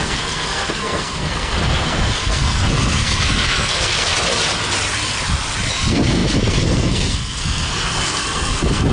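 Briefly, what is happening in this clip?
Water spraying from a garden hose onto the boat.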